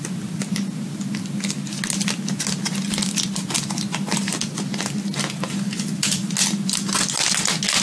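Aluminium foil crinkling as a small, many-times-folded sheet is unfolded by hand. It is faint at first and grows into louder, denser crackling in the last few seconds.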